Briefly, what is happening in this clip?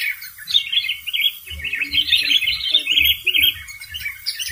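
Sooty-headed bulbuls (kutilang) calling in rapid, bubbly chattering chirps.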